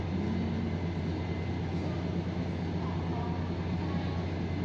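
Taiwan Railways diesel multiple unit idling at a platform, its diesel engines giving a steady low hum.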